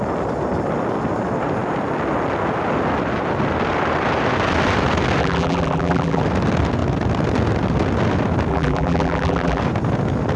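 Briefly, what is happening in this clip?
Wind blowing across a phone's microphone.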